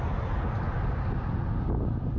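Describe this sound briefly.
Constant wind rumble on a moving bicycle's camera microphone.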